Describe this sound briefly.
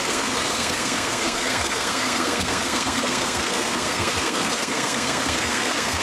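Water of a small rocky creek running and splashing steadily over a little cascade.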